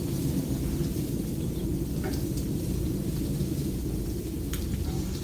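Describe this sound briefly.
Bacon, diced breakfast sausage and hash browns sizzling steadily on a Blackstone flat-top griddle. A metal spatula clicks a few times against the griddle as the sausage is pushed around.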